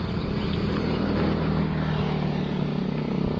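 Motor traffic passing close by: a vehicle engine running with a steady hum, getting a little louder toward the end.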